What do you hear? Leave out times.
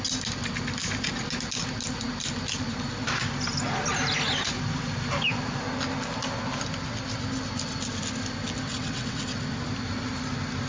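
A filleting knife clicking and scraping against fish bones and a plastic cutting board as a large fish is cut, in scattered sharp ticks over a steady low hum.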